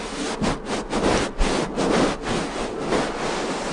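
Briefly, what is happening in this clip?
Close-miked ASMR rustling.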